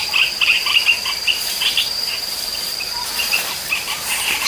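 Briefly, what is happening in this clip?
Tropical insect chorus: a steady high-pitched whine over a dense, rapid chirping.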